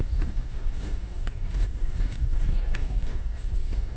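Wind buffeting the microphone as a low, uneven rumble, with footsteps through fresh snow and brush.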